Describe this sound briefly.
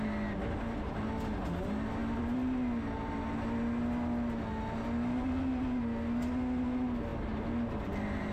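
Rally car engine heard from inside the cabin, held at high revs along a gravel stage, its note dipping briefly several times, with a constant rumble of tyres on gravel underneath.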